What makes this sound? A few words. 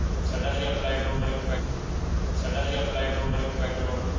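voice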